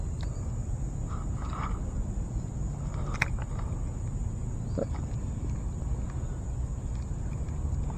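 A steady, high-pitched insect drone over a low rumble, with a single sharp click about three seconds in.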